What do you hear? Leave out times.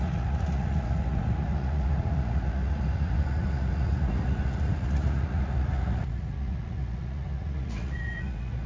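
JR West 221 series electric train running along the track.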